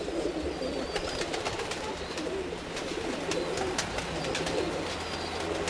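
A loft full of domestic pigeons cooing, many low coos overlapping without a break, with scattered sharp clicks among them.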